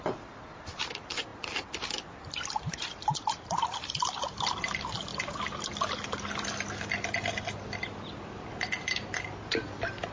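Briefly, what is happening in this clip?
Water splashing and dripping, as of someone bathing.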